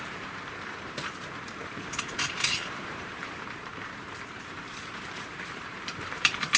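Small steel M5 screws and slider nuts clinking as they are picked up and handled: short light clicks in small clusters, about a second in, around one and a half to two and a half seconds in, and again in a busier run near the end.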